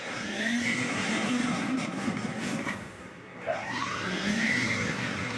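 Electric drive motors and gearboxes of a 12-volt twin-motor kids' ride-on jeep whining as it drives under remote control. The whine rises in pitch twice as the motors ramp up from slow to fast, with a short drop-off about three seconds in.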